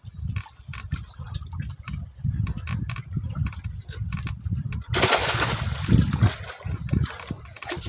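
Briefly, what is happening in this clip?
Water sloshing and trickling with scattered knocks.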